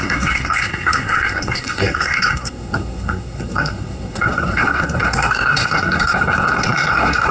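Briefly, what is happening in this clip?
Hot water poured in a thin stream from a gooseneck kettle onto coffee grounds in a ceramic pour-over dripper, with the brew trickling into a glass server below.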